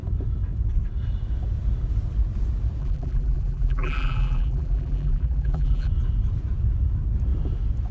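Car driving slowly over a snow-covered road, heard from inside the cabin: a steady low rumble of engine and tyres. A brief, higher-pitched sound comes about three and a half seconds in.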